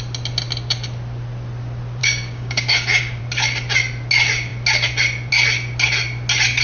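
A hand file scraping in quick strokes, about three a second, along the edge of a freshly quenched steel seax blade. The file skates and rings on the metal instead of biting, the sign that the blade has hardened. A steady low hum runs underneath.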